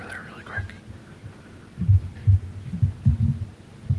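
A man's voice murmuring faintly and indistinctly under his breath in a short pause, with a few low, muffled pulses in the second half.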